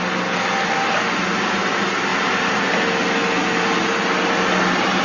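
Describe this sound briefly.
Robot vacuum cleaner running with a steady hiss and a constant motor hum and whine.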